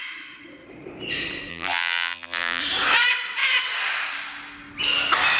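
Parrots calling loudly, several raucous calls one after another starting about a second in.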